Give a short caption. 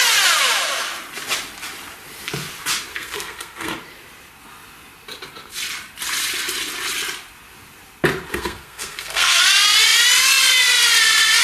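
Handheld electric drill with a paddle mixer stirring cement-sand mortar in a metal bucket.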